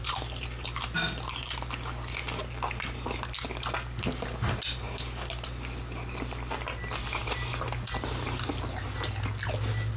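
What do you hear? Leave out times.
A person chewing crispy fried firecracker shrimp and tortilla chips: irregular crunches and wet mouth clicks, with a few sharper crunches standing out.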